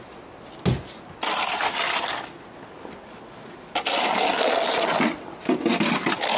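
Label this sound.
snow shovel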